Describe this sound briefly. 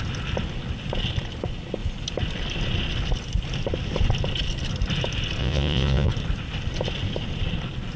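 Mountain bike rolling fast down a dirt trail: steady tyre rumble on the ground with frequent, irregular sharp knocks and rattles as the bike hits bumps and roots.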